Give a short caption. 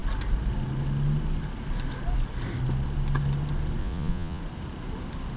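Climbing gear being handled on a harness: faint scattered clicks and clinks of carabiners and hardware over a low rumble.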